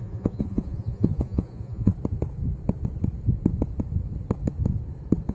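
Rapid light tapping on a plastic gold pan holding water and sand, about four uneven knocks a second. This is the tap-and-wash step, meant to make the gold walk upward in the pan and the lighter material walk downward.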